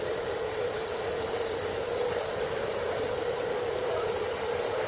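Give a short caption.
Large horizontal log band sawmill running: a steady mechanical hum with several held tones, changing abruptly in character a few times.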